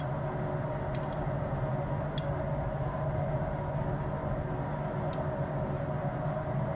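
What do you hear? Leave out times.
Steady mechanical hum and drone of running kitchen equipment at a wok range, with a few faint metallic clicks of steel tongs on a perforated steel skimmer.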